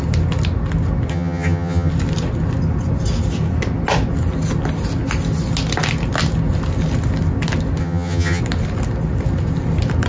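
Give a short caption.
Hands crumbling and crushing pieces of dyed, dried chalk blocks in a plastic tub of powder: soft crunching with scattered sharp snaps as pieces break.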